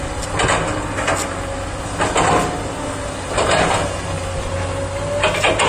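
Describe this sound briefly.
SANY hydraulic excavator working, its diesel engine running steadily under load.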